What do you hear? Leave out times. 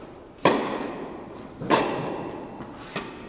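Tennis balls struck by racquets in a baseline rally.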